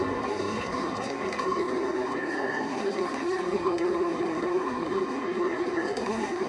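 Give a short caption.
Rally car engine running hard at high, fairly steady revs, heard from inside the cabin, its pitch wavering only slightly, with scattered clicks and rattles from the car on the gravel road.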